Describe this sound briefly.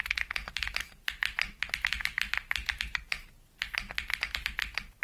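Fast, continuous typing on a Weikav Lucky65 v2 mechanical keyboard with MMD Holy Panda V2 tactile switches, force-break-modded, under SA-profile keycaps.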